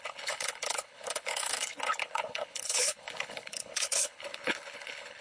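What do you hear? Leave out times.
Hands-on framing work on a 4x4 lumber frame: irregular short clicks and knocks as a cross support board is fitted and fastened.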